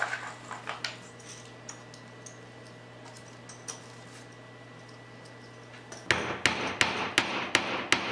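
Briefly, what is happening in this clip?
Hammer tapping bottle caps onto a wooden pole, fastening them along a lagerphone stick.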